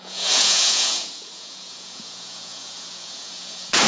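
Fireworks going off: a loud hissing whoosh lasting about a second, then a fainter steady hiss, then a sharp bang near the end.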